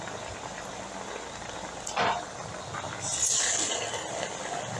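Masala vadai deep-frying in hot oil in a steel kadai: a steady sizzle and bubbling. About two seconds in comes a brief louder knock, and a little after three seconds a sharper burst of hiss.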